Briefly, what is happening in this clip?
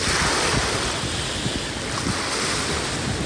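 Waves washing against a rocky shore, a hiss that swells and eases several times, with wind rumbling on the microphone.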